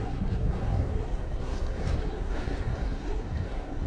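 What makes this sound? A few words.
wind noise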